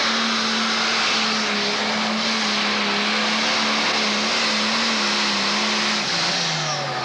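A Pro Stock pulling tractor's turbocharged diesel engine running loud and steady at full throttle while it drags the weight-transfer sled. About six seconds in, the engine speed falls away as the pull ends.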